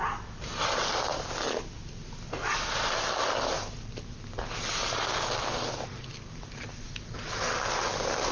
Therapia Rd., London, UK - Brushing Hair with Window Open
Recorded with a pair of DPA 4060s and a Marantz PMD661